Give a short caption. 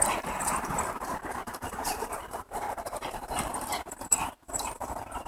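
Two pit bull dogs panting as they run and play chase on grass.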